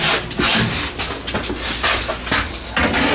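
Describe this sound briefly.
Aluminium-extrusion printer frame being slid into a larger aluminium-extrusion frame.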